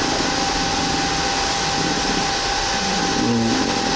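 Steady background hiss of room tone with a faint steady whine, and a short hesitant 'uh' from the man about three and a half seconds in.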